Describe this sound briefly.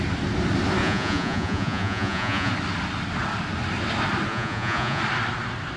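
A single-engine propeller plane drones past on the runway.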